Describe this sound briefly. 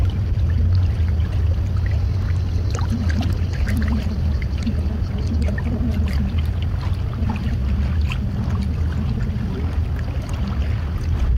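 Water lapping and trickling, with scattered small splashes and ticks over a steady low rumble.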